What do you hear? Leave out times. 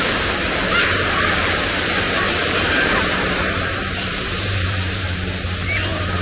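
Small waves washing onto a sandy beach, with wind on the microphone.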